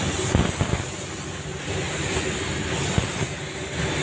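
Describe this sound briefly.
Compressed-air paint spray gun hissing steadily while spraying paint, letting up briefly now and then, over a steady low hum.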